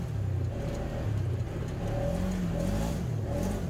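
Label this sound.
UTV engine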